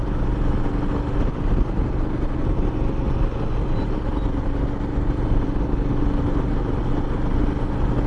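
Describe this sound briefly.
Royal Enfield Himalayan's 411 cc single-cylinder engine running steadily at cruising speed, heard from the rider's position under heavy low wind rumble.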